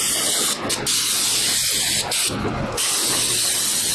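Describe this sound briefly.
Air-powered undercoating spray gun hissing as it fogs Fluid Film rust-proofing oil.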